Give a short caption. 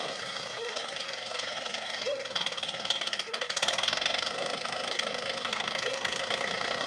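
An engine idling steadily.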